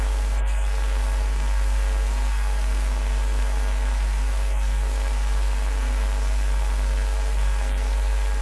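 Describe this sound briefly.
Steady electrical mains hum with no let-up: a strong low drone with a ladder of evenly spaced higher overtones above it, and no voices heard over it.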